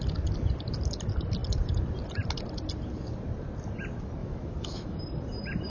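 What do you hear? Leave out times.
Small birds chirping with short high calls over a steady low rumble, with many small scattered clicks and ticks.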